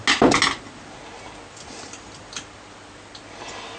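A short clatter about half a second in, a small screwdriver being put down on the workbench, followed by a few faint clicks of the model locomotive's metal chassis being handled.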